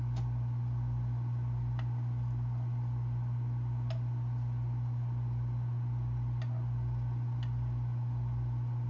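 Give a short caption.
Bacon frying in a pan, with scattered sharp pops and crackles.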